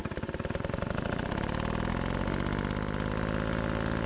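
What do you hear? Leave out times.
A small engine firing in irregular pops.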